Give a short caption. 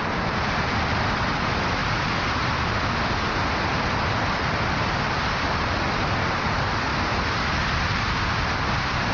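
Steady wind rush and engine-and-propeller drone of a Cessna 140A in flight, picked up by a camera on the left wing; unchanging throughout.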